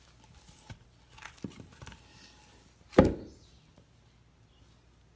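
Chunks of birch log being handled on a concrete floor: a few light knocks and scrapes, then one heavy wooden thud about three seconds in as a block is set down.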